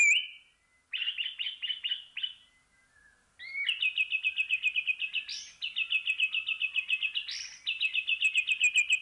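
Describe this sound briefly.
Male white-rumped shama (murai batu) singing loudly.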